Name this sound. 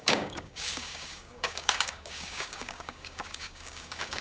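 paper folder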